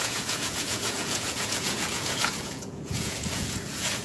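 Dried, shredded moss being rubbed by hand across the mesh bottom of a plastic crate to sift it: fast repeated rustling strokes, with a brief lull about three seconds in.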